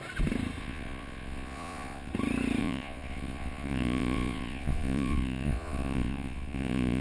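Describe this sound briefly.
Dirt bike engine revving in short bursts that rise and fall as the bike picks its way over rocks and roots, with knocks and clatter as the wheels and chassis hit the ground.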